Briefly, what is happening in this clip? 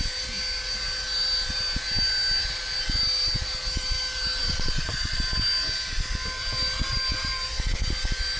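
Handheld car vacuum cleaner running steadily with a high motor whine and hiss of airflow as it sucks ground coffee out of the car's floor carpet, with irregular knocks and scrapes as the nozzle is pushed over the carpet.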